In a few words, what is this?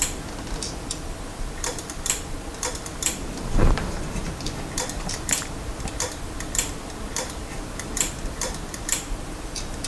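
clicks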